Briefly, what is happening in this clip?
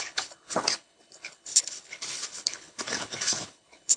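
Paper pages of a spiral-bound workbook being turned and handled, rustling and flapping in a series of short irregular bursts.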